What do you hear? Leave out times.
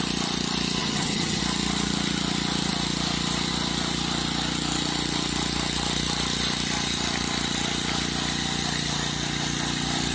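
Small engine of a walk-behind concrete slab vibrator running steadily, with a rapid low pulsing from the vibrating sled as it is pulled over fresh concrete to settle it and drive out voids.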